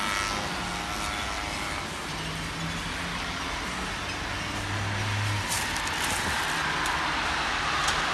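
Road traffic on wet asphalt: cars passing with tyres hissing on the wet road, and a vehicle's engine hum swelling briefly about four and a half seconds in.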